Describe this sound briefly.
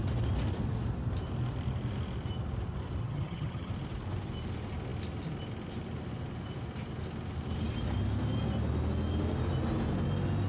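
Optare Solo SR single-deck bus heard from inside the saloon, its engine being driven hard with engine notes that rise and fall through the gears and a high vacuum-cleaner-like 'hoovery' whine.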